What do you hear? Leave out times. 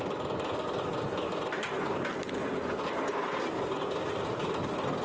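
Horizontal log splitter running steadily.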